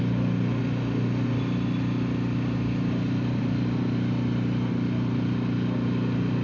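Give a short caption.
Sugarcane juice crusher's motor running steadily with an even hum, its rollers turning.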